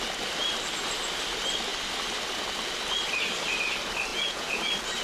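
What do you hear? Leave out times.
Rufous-tailed jacamar calling.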